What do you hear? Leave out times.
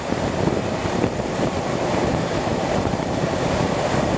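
Passenger train running steadily along the track: a continuous rumble of the carriage with wind rushing past the open window and buffeting the microphone.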